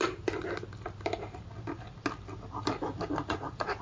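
A spoon scraping and stirring blended cucumber and mint pulp in a fine steel mesh strainer, pressing the juice through: a run of irregular scratches and clicks, the sharpest about a quarter second in.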